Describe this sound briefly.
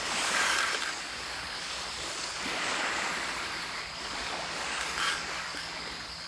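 Calm sea water washing and lapping in slow swells, with some wind on the microphone.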